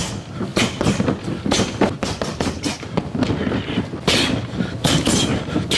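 A rapid flurry of punches striking a heavy punching bag: sharp impacts about three or four a second, one after another.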